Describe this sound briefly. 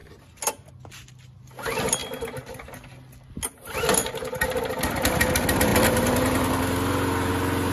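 Murray walk-behind lawn mower's small petrol engine pull-started: a few tugs on the recoil cord.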